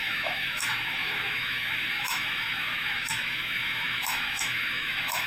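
About six sharp computer mouse clicks at irregular intervals over a faint steady hiss of room noise.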